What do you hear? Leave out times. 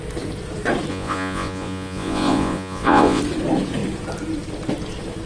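A spatula stirring a thick curry in a cooking pot, with scraping and small knocks against the pot.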